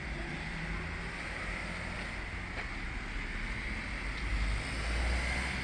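Steady outdoor background noise, a low rumble with a hiss over it, swelling briefly about four and a half seconds in.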